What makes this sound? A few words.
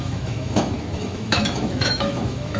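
spatula stirring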